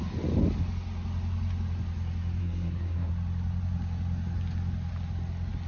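2005 Chevrolet Corvette's 6.0-litre LS2 V8 idling steadily, with a brief louder burst about half a second in.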